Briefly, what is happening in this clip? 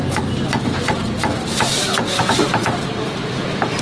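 A cleaver chopping cucumber on a round wooden chopping block.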